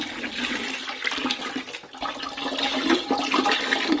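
Liquid pottery glaze poured from a pitcher over a bowl, splashing and trickling off the rim into a bucket of glaze.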